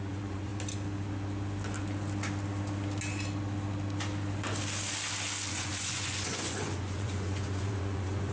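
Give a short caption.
Kitchen handling sounds of a wrap being made and plated: paper rustling as a paratha wrap is rolled.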